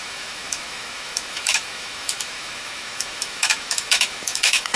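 Computer keyboard keystrokes and clicks, scattered at first and coming faster toward the end, with one louder knock just before the end.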